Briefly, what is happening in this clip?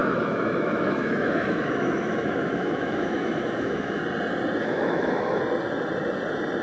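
Water trickling over river stones.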